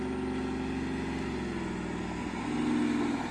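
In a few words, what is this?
SUV engine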